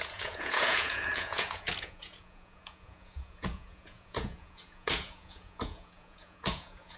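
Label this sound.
trading cards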